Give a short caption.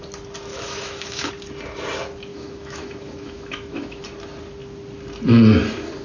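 Close-up eating sounds: biting into and chewing a cheese-filled meat pie, with small crunchy clicks from the pastry.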